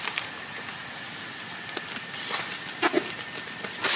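A few soft clicks and light handling noises from a large sheet of vinyl wrap film being held and moved, with a short louder sound about three seconds in, over quiet room tone.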